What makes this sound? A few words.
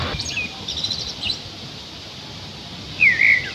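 songbird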